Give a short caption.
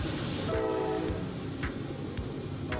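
CSX freight train passing close by.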